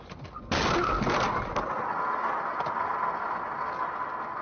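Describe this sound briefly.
Car collision heard from inside the car.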